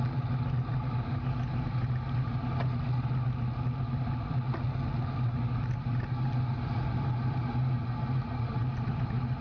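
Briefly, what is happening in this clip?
A motor vehicle's engine running at a steady speed, a constant low hum with road and wind noise over it and no revving.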